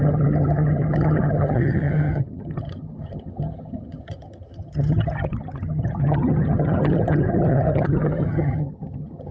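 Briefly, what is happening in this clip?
Scuba diver breathing through a regulator underwater.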